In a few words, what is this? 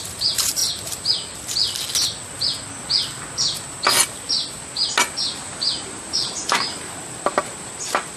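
knife chopping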